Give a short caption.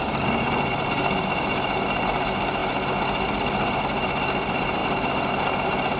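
Milling machine running.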